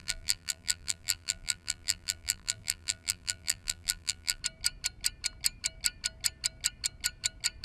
pocket watch ticking number two ... a waltham moon pocket watch made 1960s ... jrf contact mics attached to shell to olympus ls 14